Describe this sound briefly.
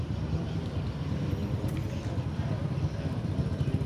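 Small moped engine running as the bike approaches.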